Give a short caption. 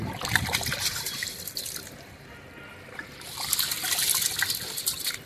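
Hands stirring and rubbing long-grain rice in a large vessel of water, with irregular sloshing and trickling that swells louder a few times as handfuls are lifted and dropped back.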